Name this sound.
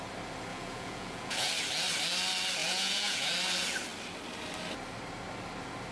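chainsaw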